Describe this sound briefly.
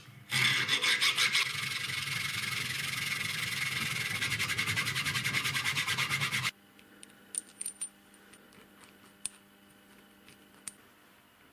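Steel being worked in a bench vise.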